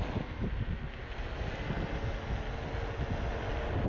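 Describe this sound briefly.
Wind buffeting the microphone over a steady low rumble of a Kaabo Mantis 10 Pro electric scooter's tyres rolling on a concrete path while it is ridden at speed.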